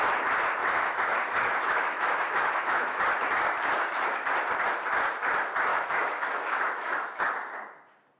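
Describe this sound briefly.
An audience applauding.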